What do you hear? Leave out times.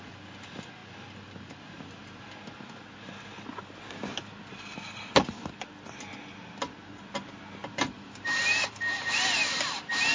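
A few faint clicks and taps.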